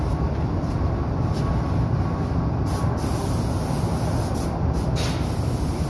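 Paint spray gun hissing as it sprays, starting about three seconds in, with a couple of brief breaks, over a steady low rumble.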